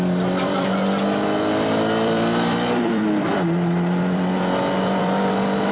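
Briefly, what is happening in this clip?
Peugeot 106 rally car's engine heard from inside the cabin, pulling hard under load with its pitch climbing steadily.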